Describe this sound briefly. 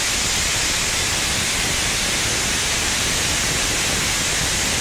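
A loud, steady hiss of noise that keeps an even level and does not change.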